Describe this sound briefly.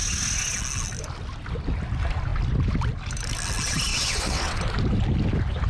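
Wind buffeting the microphone over open water, with a spinning reel cranked in three bursts of whirring as a hooked fish is fought on a bent rod.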